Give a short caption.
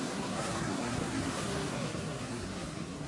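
Ocean surf on the beach.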